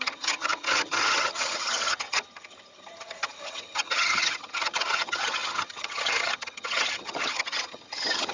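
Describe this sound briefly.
Hand saw cutting through old wooden roof slats in repeated strokes, mixed with sharp clacks of boards being handled and set in place.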